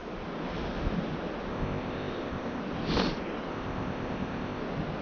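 Steady rush of the fast-flowing Madison River, with one brief louder noise about three seconds in.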